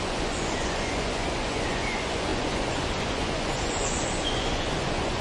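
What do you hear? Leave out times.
Steady outdoor background hiss with a few faint bird chirps.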